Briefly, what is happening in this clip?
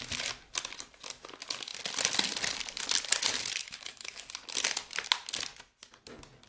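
A plastic chocolate-bar multipack bag being torn open and crinkled by hand, in spells of crackling with short pauses between them.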